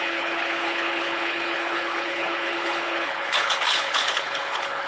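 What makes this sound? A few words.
level crossing bell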